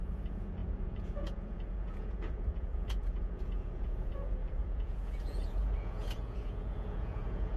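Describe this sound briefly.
Semi-truck's diesel engine running with a steady low drone, heard from inside the cab as the truck moves slowly, with a few faint clicks now and then.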